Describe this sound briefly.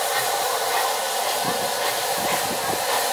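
Rebuilt West Country class steam locomotive approaching, heard mainly as a steady hiss of steam with faint, irregular exhaust beats.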